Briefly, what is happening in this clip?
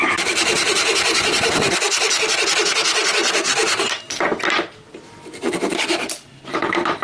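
Handsaw cutting through a stack of small wooden blocks.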